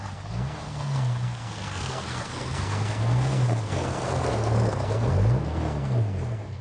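2024 Toyota Tacoma pickup's turbocharged 2.4-litre four-cylinder engine revving as the truck drives over a muddy, stony track, its pitch rising and falling several times, over the noise of tyres on gravel.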